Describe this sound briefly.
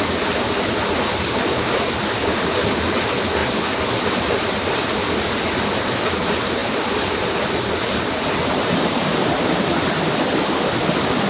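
Steady rushing of a shallow rainforest stream flowing over rocks, with a thin steady high tone running through it.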